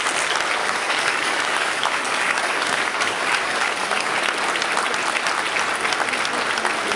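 A large audience applauding, many hands clapping at once at a steady level.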